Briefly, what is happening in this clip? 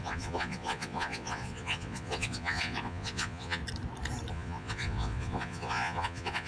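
Boston Terrier puppy eating raw beef and vegetables from a stainless steel bowl: a steady run of wet chewing with many quick, irregular clicks.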